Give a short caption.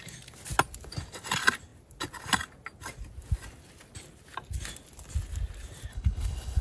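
A small hand digging tool scraping and chipping into rocky clay, with irregular metallic clinks and scrapes against stone.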